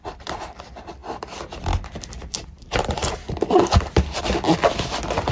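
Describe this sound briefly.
Adhesive tape being worked on an EPP foam model-plane fuselage.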